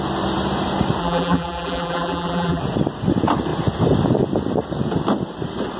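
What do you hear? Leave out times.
Outdoor ambience: a steady rush of wind on the microphone, with scattered light clicks and taps throughout.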